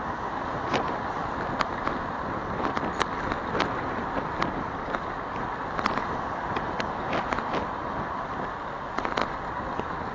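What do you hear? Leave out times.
Bicycle riding along a city street, heard from the bike: a steady rush of wind and road noise, with frequent short sharp clicks and knocks.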